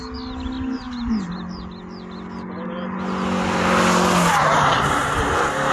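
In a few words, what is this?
race car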